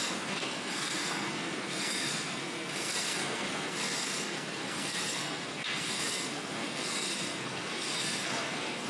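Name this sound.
packaging machine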